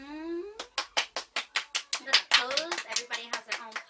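Two people clapping their hands rapidly, starting about a second in, several claps a second, with whooping voices over the applause.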